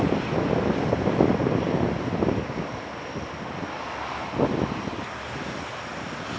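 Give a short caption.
Four-engine turboprops of C-130 Hercules transports running as the aircraft taxi past in turn.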